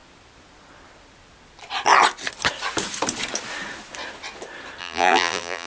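Corgi puppy barking: two short, loud barks about three seconds apart, the first about one and a half seconds in, with softer noises between them.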